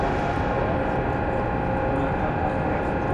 Trainstation, Flughafen, Squaire, Frankfurt am Main, Deutschland - Empty trainstation with some voices
In this recording a man is asking for money: Haben Sie vielleicht an Finanzen, was nur durch den Tag helfen könnte. And later: Alles ein bischen haarig so seit Corona. Na Guten Tag. Begging is forbidden at German train stations. The same guy will later be thrown out of Terminal 1 (also recorded, hear there...)
Hessen, Deutschland, 24 April 2020, 17:30